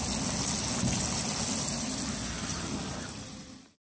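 Battered flounder frying in a pan of hot oil, a steady sizzle with a light knock about a second in, fading out near the end.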